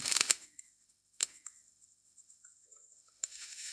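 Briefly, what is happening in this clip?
Footsteps and body brushing through dense undergrowth, dry leaves, twigs and ferns crunching and crackling.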